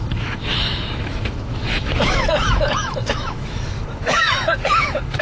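People laughing in bursts inside a moving car, with a steady low road rumble under them; the loudest bursts come about two and four seconds in.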